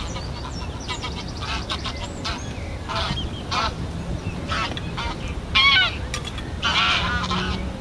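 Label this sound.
goose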